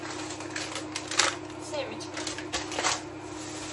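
Grocery packaging being handled and unpacked: rustling and crinkling of packets, with a few sharper crinkles about one and three seconds in, over a steady low hum.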